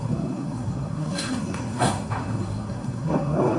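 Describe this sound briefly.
Steady low room hum with scattered sharp clicks and knocks.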